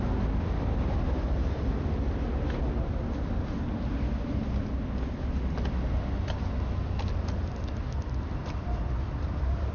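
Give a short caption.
Steady low rumble of street background noise, heaviest in the deep bass, with no single event standing out.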